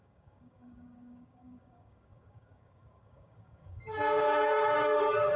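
Horn of an approaching Indonesian diesel passenger locomotive (Argo Parahyangan train) sounding one long blast of about two seconds, starting about four seconds in, with a short extra toot right after. Faint, evenly spaced insect chirps come before it.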